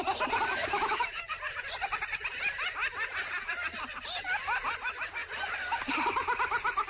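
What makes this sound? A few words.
laughter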